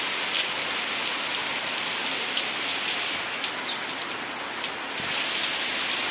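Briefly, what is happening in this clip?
Steady rain falling on clay-tiled roofs and the yard, an even hiss of drops.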